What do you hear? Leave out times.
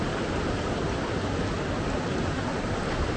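Steady rushing of a small creek's water flowing over its shallow, rocky bed.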